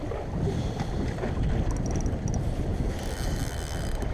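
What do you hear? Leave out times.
Wind buffeting the microphone over sea water washing against the rocks: a steady rough rumble.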